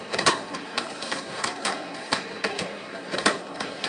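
Tabletop automatic banding machine running a banding cycle on a stack, pulling 20 mm white paper band tight around it, sealing and cutting it: a string of sharp mechanical clicks over a faint steady hum, the loudest clicks about half a second in and near three and a half seconds.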